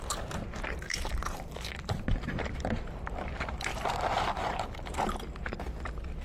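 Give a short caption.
Close-miked eating sounds: biting and chewing a McDonald's Quarter Pounder burger with bacon and lettuce, with soft chews and crisp crunches.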